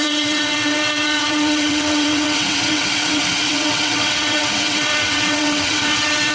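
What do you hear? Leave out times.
CNC router spindle running with a steady whine while its V-bit carves grooves into a wooden board, the rasp of the cut running under the tone.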